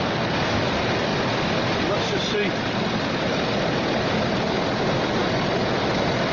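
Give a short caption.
Land Rover Discovery 3's 2.7-litre V6 diesel engine idling steadily, just after being jump-started from a completely flat battery, heard from under the open bonnet.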